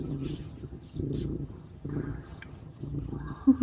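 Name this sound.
cat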